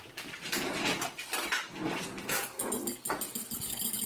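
A fork whisking raw egg in a ceramic bowl: quick, irregular clicks and scrapes of the fork against the bowl.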